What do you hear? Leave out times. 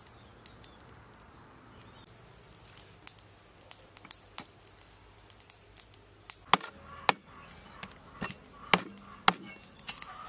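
Steady insect chirring in the background.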